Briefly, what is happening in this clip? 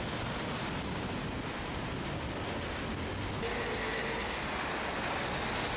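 Steady road traffic noise, an even rushing hum with faint engine tones passing now and then.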